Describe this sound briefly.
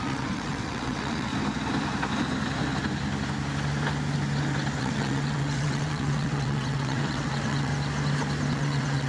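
Diesel dump truck engine running as the truck raises its tipper bed to unload soil.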